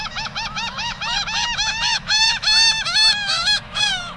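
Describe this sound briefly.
A pair of laughing gulls giving their laughing long call together.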